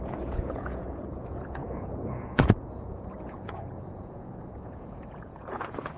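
Gear knocking and clicking aboard a fishing kayak over a steady background of water: one sharp double knock about two seconds in, then lighter clicks and a cluster of taps near the end.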